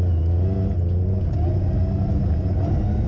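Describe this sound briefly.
Off-road vehicle's engine heard from on board, running over a strong low rumble as it drives a rough dirt trail.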